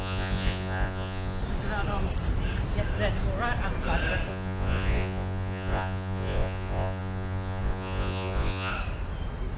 bob smith spring cup ... 600cc group A practice ... luhd pm-01mics to zoom h5 ...
Scarborough, UK, 22 May 2021, 09:35